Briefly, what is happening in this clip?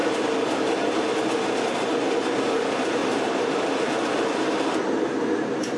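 Drill press boring into plywood with a Forstner bit.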